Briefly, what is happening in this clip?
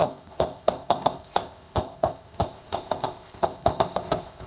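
Chalk writing on a blackboard: runs of quick taps and short scratches as each word is written, with brief pauses between words.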